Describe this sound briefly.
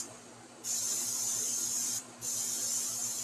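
Airbrush hissing as it sprays, cutting out briefly several times as the trigger is let off and pressed again. A steady low hum runs underneath.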